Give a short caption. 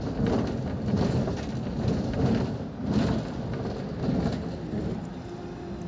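Hong Kong double-decker electric tram running along street track: a steady rumble of steel wheels on the rails with a low motor hum. It grows louder and more uneven.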